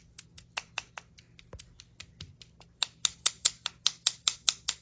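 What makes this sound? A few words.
paintbrush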